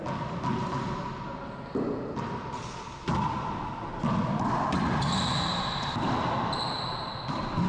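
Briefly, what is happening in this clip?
Racquetball smacking off racquets, walls and floor during a doubles rally, each hit sharp and echoing in the enclosed court. Brief high sneaker squeaks on the hardwood floor come in between the hits.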